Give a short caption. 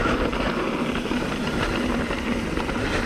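Wind buffeting an action camera's microphone and knobby tyres rumbling over a dirt trail as a mountain bike rides along, under a steady low hum.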